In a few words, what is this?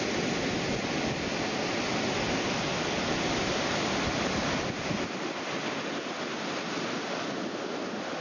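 ocean surf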